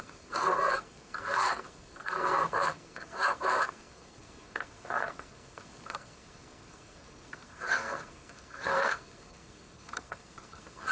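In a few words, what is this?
chainsaw file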